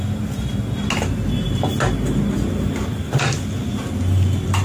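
A handful of short clicks and knocks of a bowl and wooden spatula against a non-stick kadai as chopped tomatoes are tipped into the pan, the loudest a little after halfway through, over a faint steady low hum.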